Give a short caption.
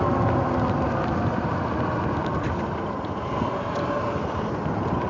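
Electric dirt bike's motor whining as it rides.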